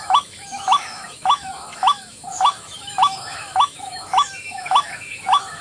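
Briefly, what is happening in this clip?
White-breasted waterhen calling.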